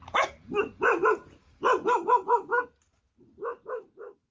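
A dog barking in short, pitched yaps, about a dozen in three groups: a sharp first bark, a quick run of barks, then three more near the end.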